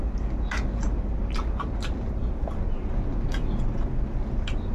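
Close-miked mouth sounds of a person eating by hand: irregular wet clicks and smacks of chewing, about two or three a second.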